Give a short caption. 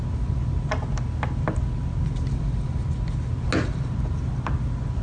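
Scattered light clicks and taps of the clutch pedal and master cylinder pushrod being worked by hand under the dashboard while fitting the pedal into its slot.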